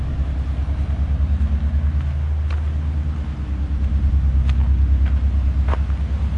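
A steady low engine rumble, with a few light clicks scattered through it.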